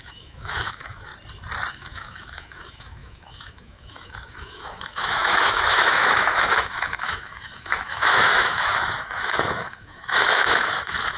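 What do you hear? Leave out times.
Dry fallen leaves crackling and rustling under a person shifting about while fastening strapped metal climbing irons to rubber boots.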